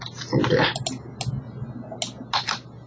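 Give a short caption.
Keystrokes on a computer keyboard.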